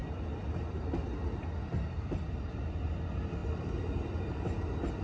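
Amtrak Coast Starlight's double-deck Superliner passenger cars rolling past close by: a steady rumble of steel wheels on rail, with a few sharp clicks as wheels pass over the track.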